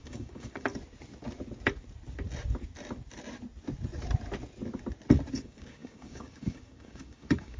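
Wiring harness and plastic connectors being pushed in behind plastic dash trim by hand: irregular light clicks and taps, with rustling of wires against the plastic.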